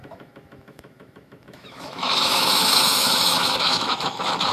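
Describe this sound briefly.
Jura Giga X3 bean-to-cup coffee machine making a cappuccino.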